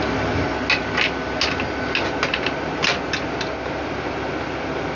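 About eight sharp clicks over two and a half seconds from a torque wrench being seated on and pulled against a bench torque tester. A steady fan hum runs underneath.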